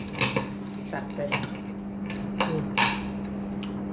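Knife and fork clinking and scraping on a ceramic plate as crispy roast pork knuckle is cut, a few sharp clicks with the loudest about three seconds in. A steady low hum runs underneath.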